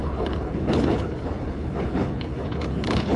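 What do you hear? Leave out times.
Electric commuter train running at speed, heard from inside the passenger car.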